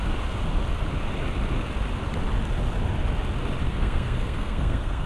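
Steady rush of heavy rain and riding wind on the camera microphone of an electric scooter moving along a wet road. There is no engine note.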